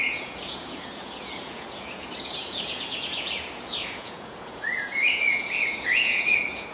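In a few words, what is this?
bird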